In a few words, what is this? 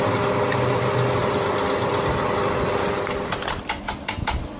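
retaining clip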